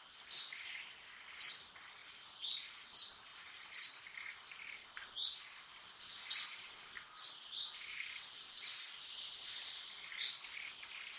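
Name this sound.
bird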